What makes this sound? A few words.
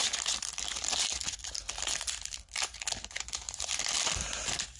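card pack wrapper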